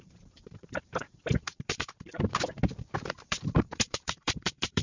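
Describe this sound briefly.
Pneumatic framing nailer firing repeatedly, driving nails through OSB sheathing into a 2x4 wall frame: sharp shots in quick runs.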